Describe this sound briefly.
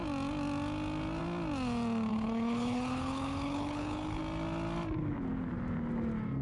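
Nissan R35 GT-R's twin-turbo V6 exhaust under hard acceleration in several cut-together runs, the note climbing in pitch and dropping sharply at each upshift.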